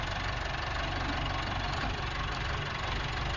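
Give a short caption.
Landini Trekker 85 crawler tractor's Perkins diesel engine idling steadily, with no revving.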